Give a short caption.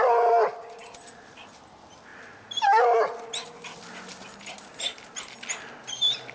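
Coonhound tree-baying at a treed cat.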